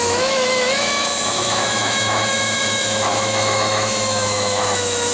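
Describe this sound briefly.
3M Elite Series 28506 5-inch pneumatic random orbital sander running on air, a high whine with a hiss.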